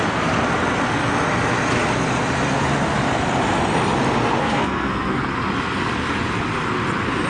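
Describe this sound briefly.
Street traffic.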